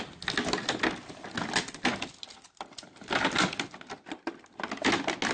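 Plastic wrap and plastic packaging of a toy playset crinkling and crackling as hands pull at it, with irregular clicks.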